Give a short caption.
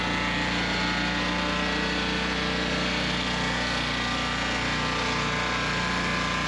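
Engine of a Turbosawmill swingblade circular sawmill running steadily, its note shifting a few times.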